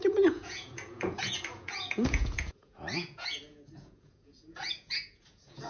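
Rainbow lorikeet chattering and squeaking in short bursts, with a brief low thump about two seconds in.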